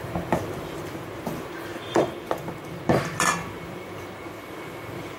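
Metal spoon clinking and knocking against a glass mixing bowl as it works a thick chicken mixture. There are a handful of knocks, the loudest about two and three seconds in, and then they stop.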